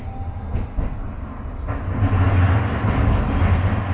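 Modern electric tram running along its rails, heard from inside the car: a steady low hum and rumble with a rushing noise that grows louder about two seconds in.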